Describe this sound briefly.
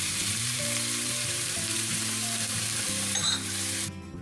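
Raw shrimp dropped into a frying pan of hot oil with sautéed onion and garlic, sizzling and growing louder as the pan fills.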